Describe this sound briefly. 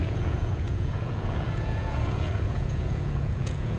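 Steady, loud low rumble of race-convoy vehicles running close by.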